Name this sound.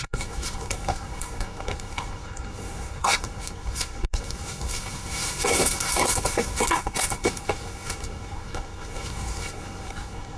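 spoon stirring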